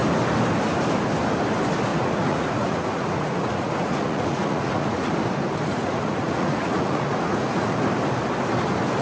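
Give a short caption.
Heavy hailstorm.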